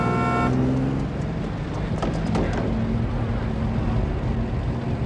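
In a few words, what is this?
car horn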